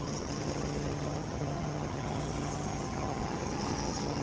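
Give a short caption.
Go-kart engine running hard through a lap, its pitch rising and falling as it accelerates and slows for the corners, with high squeals from the tyres coming and going.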